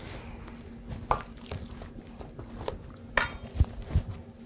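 Scattered light clinks and knocks of kitchen utensils against a bowl as the tuna and potato mix is handled, about half a dozen separate knocks over a faint steady hum.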